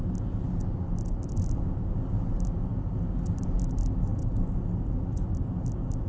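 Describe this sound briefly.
Steady low rumble of tyre and engine noise inside a car's cabin while it cruises at a constant speed. Faint light clicks or rattles come and go throughout.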